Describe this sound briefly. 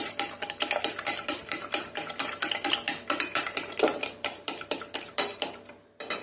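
Eggs being beaten in a bowl for scrambled eggs.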